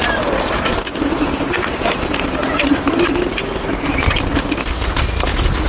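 Bamboo poles being handled, giving light knocks and clicks, the loudest a sharp double knock about one and a half seconds in, while birds call in the background.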